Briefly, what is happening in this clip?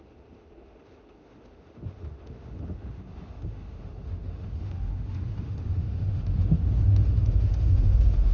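Car driving on rain-wet city streets, heard from inside the cabin as a low road and engine rumble.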